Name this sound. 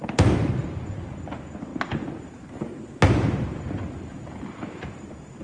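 fireworks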